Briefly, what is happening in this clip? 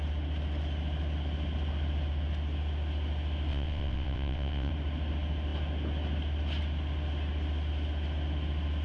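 Fishing vessel's engine running with a steady, loud low drone.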